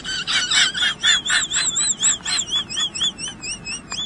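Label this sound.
dog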